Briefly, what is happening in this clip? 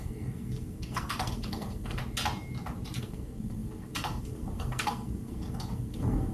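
Typing on a computer keyboard: irregular runs of quiet key clicks with short pauses between them.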